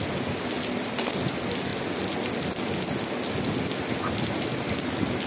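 Steady rain falling on wet brick paving.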